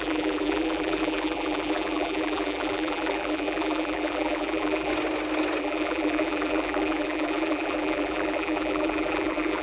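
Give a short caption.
NVT (New Vishvakarma) tractor-driven thresher running steadily as dry crop plants are fed into it, a constant mechanical hum with a rushing hiss of threshed material.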